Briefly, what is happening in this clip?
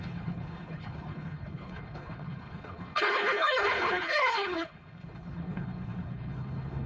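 Steady engine and road rumble heard from inside a moving vehicle on a dirt road.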